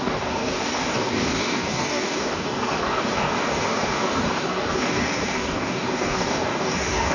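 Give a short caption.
Horizontal boring machine line-boring steel bores with a long boring bar: steady machine running noise with a metallic cutting hiss and squeal that swells and fades in stretches.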